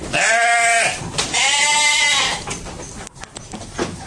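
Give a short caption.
Sheep bleating.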